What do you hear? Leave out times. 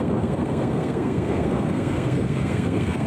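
Loud, steady noise of riding a motorcycle: the engine running and wind rushing over the microphone.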